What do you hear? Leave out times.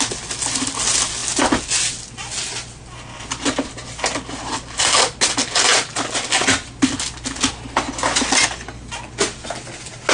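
Plastic wrapping and card-pack wrappers of a 2019 Topps Tribute baseball box being torn open and crinkled, in a run of sharp rustles.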